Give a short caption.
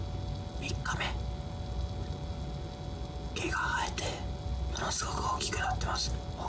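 A person whispering softly in short phrases with pauses between them, over a faint steady hum.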